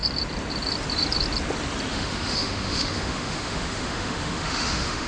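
Insects, likely crickets, chirping in short repeated trills that come and go, over a steady rushing outdoor noise.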